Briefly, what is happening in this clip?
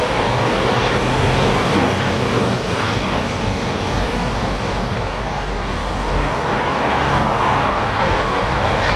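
Heavy diesel semi dump trucks pulling away close by, engines running loud with the pitch climbing and dropping in steps as they shift up through the gears.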